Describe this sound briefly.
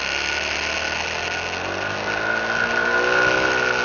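Car engine and road noise heard from inside the cabin while driving.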